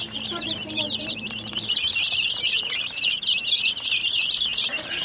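Many domestic chicken chicks peeping continuously, a dense chorus of overlapping high-pitched cheeps.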